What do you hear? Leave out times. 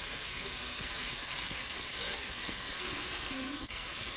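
Steady sizzling hiss of a stainless pot of chopped carrots, celery and onion cooking on a gas stove.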